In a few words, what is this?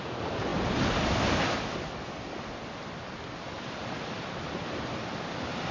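waves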